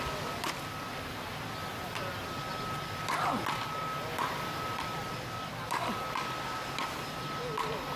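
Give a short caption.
Wooden beach-racket paddles hitting a small ball back and forth in a rally.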